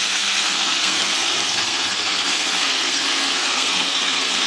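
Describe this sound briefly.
Compressed-air texture spray gun (hopper gun) hissing steadily as it sprays textured coating onto a wall, with a machine running under it at an even level throughout.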